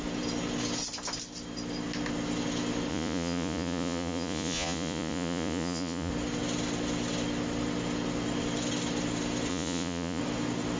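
Steady hum of electric blower fans running, holding several fixed low tones, with one faint tick about four and a half seconds in.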